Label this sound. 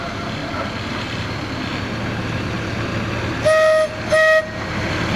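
locomotive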